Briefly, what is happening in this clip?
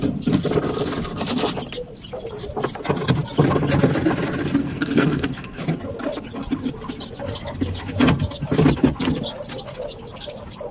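Clicks, knocks and scraping of hands working a plastic washing-machine drain pump loose from the base of a Maytag Performa washer and lifting it out.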